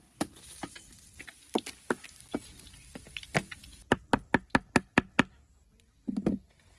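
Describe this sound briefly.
A cleaver chopping and mincing fish on a wooden chopping block, in quick sharp knocks.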